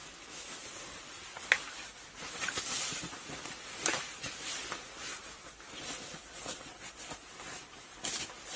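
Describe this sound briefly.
Nylon sleeping bags rustling and swishing as they are spread out, shaken and smoothed on a sleeping mat.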